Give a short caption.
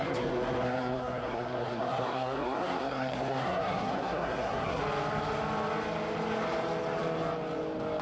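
A pack of USRA Tuner compact race cars with four-cylinder engines running on a dirt oval. Several engine notes overlap, rising and falling in pitch as the cars accelerate and lift.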